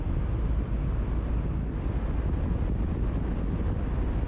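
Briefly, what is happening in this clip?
Lennox Merit ML17XC1 condensing unit running, with the microphone in the discharge air of its top condenser fan: a loud, steady rush of air buffeting the microphone.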